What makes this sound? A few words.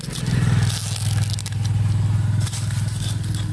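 engine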